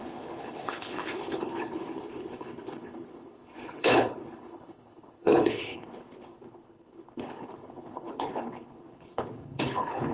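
Steel spatula-ladle knocking and scraping against a metal kadhai of chickpea curry. Two sharp metal knocks come about a second and a half apart, then lighter taps and stirring scrapes build near the end, over a faint simmering hiss at the start.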